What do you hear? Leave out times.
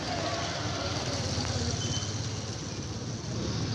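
Outdoor traffic sound: small motor vehicle engines such as motorcycles and auto-rickshaws running steadily, with people's voices faintly in the background.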